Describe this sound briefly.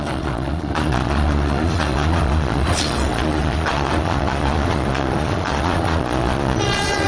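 An EMD-built WDP4 diesel-electric locomotive, a 16-cylinder two-stroke, approaches and passes at speed.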